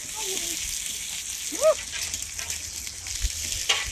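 Bacon, pancakes and an omelette sizzling on a large round steel griddle, a steady frying hiss. A brief rising-and-falling voice-like sound about two seconds in, and a short scrape of the metal spatula on the griddle near the end.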